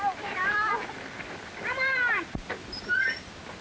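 Children yelling in a scuffle: three or four drawn-out cries that rise and fall in pitch, with a thump about two and a half seconds in.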